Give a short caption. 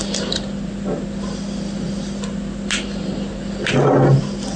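Gorilla duct tape being wound and pressed by hand around a tin strip on an elastic head-torch strap: scattered small clicks, crackles and rustles of tape and strap handling, with a few slightly louder rustles at intervals. A faint steady hum runs underneath.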